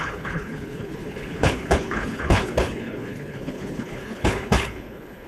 Severodvinsk, Russia - railway crossing
Railway crossing.
Железнодорожный переезд, предупреждающий сигнал и проезд поезда.
Severodvinsk, Arkhangelsk Oblast, Russia, 6 January 2013, ~16:00